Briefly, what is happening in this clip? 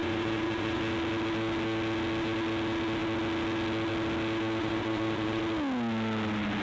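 Electric motor and propeller of a Stryker F27C RC flying wing, heard from a camera on board.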